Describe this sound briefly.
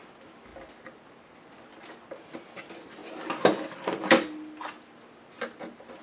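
Clicks, taps and scraping of plastic and metal parts of an Acer Extensa 4620 laptop as its chassis and circuit boards are handled and pried apart by hand.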